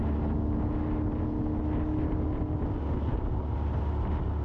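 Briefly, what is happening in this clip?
Outboard motor running steadily, driving a small aluminium boat along, with water rush and wind on the microphone.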